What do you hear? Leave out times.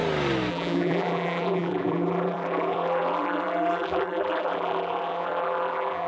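Porsche 996 Carrera flat-six engine through a Martelius cat-back exhaust.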